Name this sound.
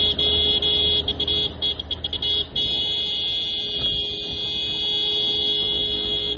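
horn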